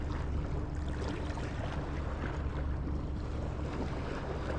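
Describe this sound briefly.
A boat motor hums steadily under wind and water noise.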